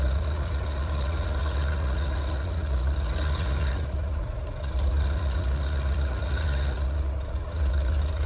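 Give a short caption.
Vehicle engine idling steadily at low speed, a low rumble with small rises and falls in level as it is eased back and forth.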